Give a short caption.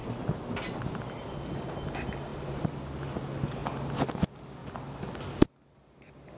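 Otis Series 1 hydraulic elevator heard from inside the cab.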